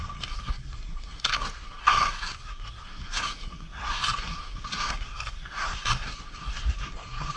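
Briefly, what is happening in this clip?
Sea water lapping and splashing irregularly against the hull of a drifting outrigger boat, with a steady high tone running under it.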